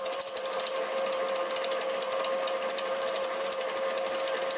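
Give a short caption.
Sieg SC3 mini lathe taking a cut along the conrod between centres.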